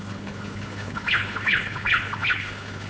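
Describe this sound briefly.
A bird calling in short sliding chirps.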